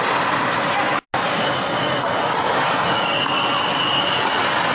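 Tennis balls struck by rackets and bouncing on an indoor court: several sharp knocks over a steady background hum of the hall, with a brief dropout to silence about a second in.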